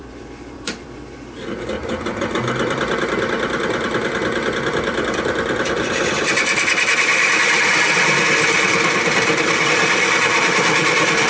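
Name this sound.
wood lathe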